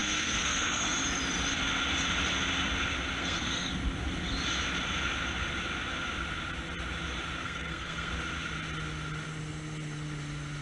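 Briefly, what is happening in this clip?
Jet ski engine running at speed, with water rushing and wind on the microphone.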